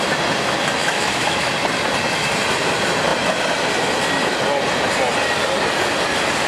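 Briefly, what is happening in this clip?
Freight cars of a long train, mostly covered hoppers, rolling steadily past close by: continuous steel-wheel-on-rail noise.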